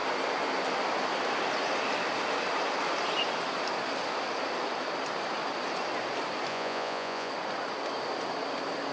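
Steady outdoor background noise, an even rush without any clear rhythm or pitch, with one faint short high peep about three seconds in.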